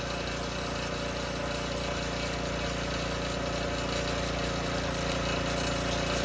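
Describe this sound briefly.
DR K28 Pro log splitter's small gas engine running steadily.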